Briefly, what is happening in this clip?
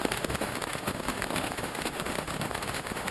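Wind rushing over a helmet-mounted camera's microphone on a moving motorcycle.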